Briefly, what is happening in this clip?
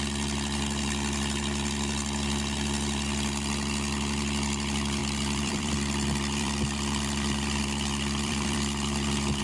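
Spitfire Mk XIV's Rolls-Royce Griffon V12 engine running steadily on a ground run, with its five-bladed propeller turning, holding an even pitch and level.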